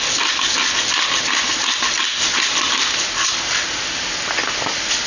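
Hand pepper grinder cracking peppercorns in a fast run of sharp clicks over sautéing vegetables sizzling in olive oil in a frying pan. The grinding stops a little past three seconds in, leaving the steady sizzle.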